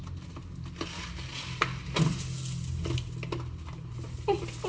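Dry basmati rice poured from a plastic bag into a Thermomix's steel bowl: a soft hiss of falling grains with scattered small ticks and the bag crinkling.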